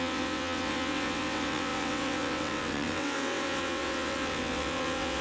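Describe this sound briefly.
Shantui crawler bulldozer's diesel engine running steadily under load as it pushes dirt. Its deep rumble fades and comes back a few times as the load changes.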